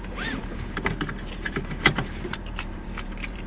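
Seatbelt being pulled across and its metal tongue clicked into the buckle: scattered clicks and rattles, the loudest about two seconds in. A car's engine idles with a steady low hum underneath.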